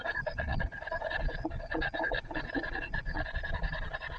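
P-SB7T spirit box sweeping the AM radio band in reverse, giving rapid, choppy bursts of static and broken radio fragments.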